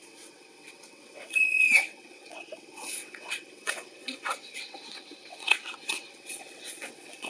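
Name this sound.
baby monkey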